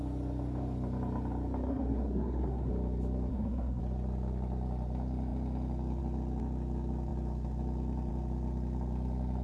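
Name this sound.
car engine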